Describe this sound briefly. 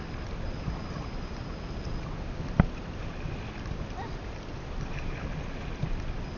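Kayak paddling on a river: a steady wash of moving water and paddle strokes.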